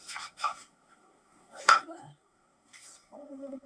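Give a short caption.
Metal poles of a telescopic clothes rack clinking and knocking as they are handled and fitted together. There are several light knocks.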